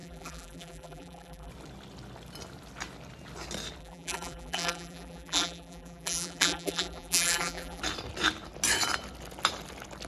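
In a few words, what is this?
ladle and pan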